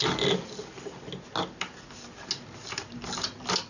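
Irregular metallic clicks and small rattles from the bobbin area of a vintage Pfaff 30 sewing machine as the bobbin is put back in and the bobbin thread recaptured, the loudest clicks near the start and near the end.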